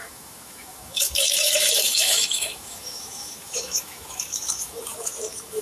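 Water running into a container for a little over a second, starting about a second in, as the foam concentrate is topped up to one litre; a few faint drips and splashes follow.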